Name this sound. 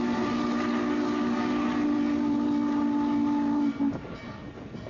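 steam whistle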